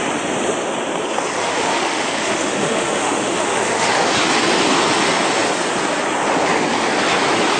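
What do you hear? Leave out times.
Surf breaking on a shingle beach.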